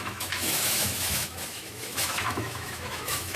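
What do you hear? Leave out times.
Thin plastic bags rustling and crinkling while handfuls of small frozen mantı dumplings are scooped into them off a metal tray, the hard frozen dumplings clicking and rattling against the tray and each other.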